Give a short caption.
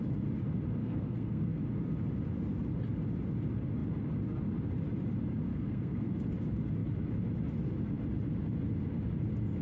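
Steady low roar inside a jet airliner's cabin in flight, with its wing flaps extended: engine and airflow noise.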